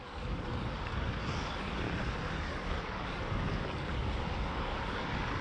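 Steady rush of wind buffeting the camera microphone as the bicycle rolls along the asphalt, with tyre noise underneath; it starts abruptly at the beginning.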